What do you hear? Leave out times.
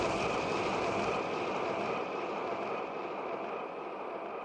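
Closing section of a full-on psytrance track: a steady rushing wash of noise with a faint held tone, fading out gradually.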